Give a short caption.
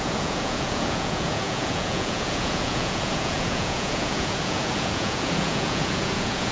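Steady rush of a large waterfall pouring into its plunge pool, the river running high after rain.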